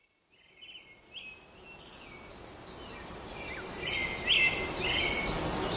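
Birdsong over a soft outdoor hiss, fading in from silence and growing steadily louder: repeated high chirps and thin, high whistles.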